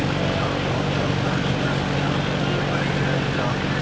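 Steady indoor-arena background: a constant low hum with indistinct voices in the background.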